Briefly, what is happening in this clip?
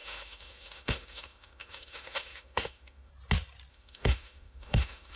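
Hatchet chopping thin branches on the ground: about seven sharp strikes at uneven intervals, the last three the loudest.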